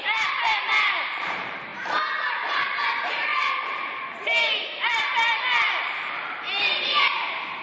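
A group of young cheerleaders shouting a cheer in unison, in short rhythmic bursts of a few syllables each, echoing in a gymnasium.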